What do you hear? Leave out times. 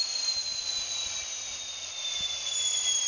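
Garrett GTP-30-67 gas turbine spooling down after shutdown: a high turbine whine of several tones, falling steadily in pitch and slowly fading, over a steady low hum.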